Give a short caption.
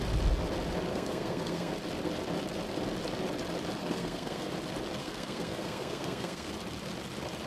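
Steady rain noise with deep rumbles of thunder rolling in several times.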